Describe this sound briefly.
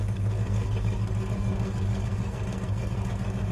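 1979 Camaro's crate 350 small-block Chevy V8 cold-starting.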